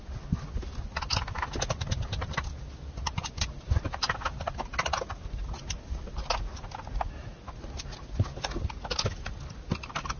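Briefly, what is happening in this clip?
Sped-up handling of a Dyson V10 cyclone assembly being unscrewed and taken apart: a quick, irregular run of small clicks and taps from screwdrivers, screws and plastic parts.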